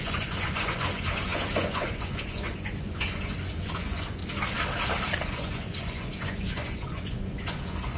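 Water running and splashing in a kitchen sink during washing-up, with small clinks and clatter scattered through it over a low steady hum.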